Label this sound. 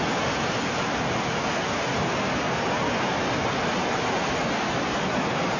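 river rapids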